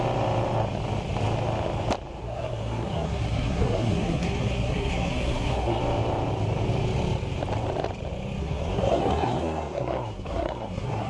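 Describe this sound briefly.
Ride on a small motor scooter: the scooter's engine runs steadily, swelling and easing with the throttle, among surrounding scooter and car traffic.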